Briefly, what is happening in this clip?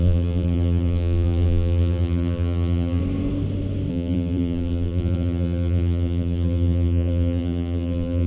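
Cat 324D long-reach excavator's C7 six-cylinder diesel running steadily under hydraulic load, heard from inside the cab. A constant low drone with a pump tone above it that swells and fades a few times as the boom and stick are worked.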